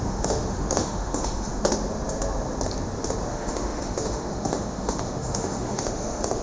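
Quick footsteps on a hard tiled floor, about three sharp steps a second, over a low steady rumble.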